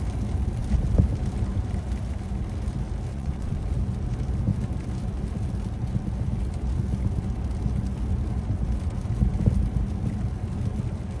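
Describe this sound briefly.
Steady road and tyre rumble inside a car cabin while driving at speed on a wet road.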